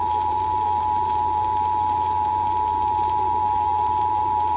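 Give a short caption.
Emergency Alert System test tones played through a portable radio's speaker.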